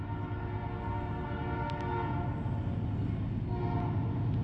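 Freight train horn from an approaching ex-Conrail GE Dash 8 diesel locomotive: one long blast, a short break, then a second blast starting near the end. Under the horn, the train's rumble grows steadily louder as it nears.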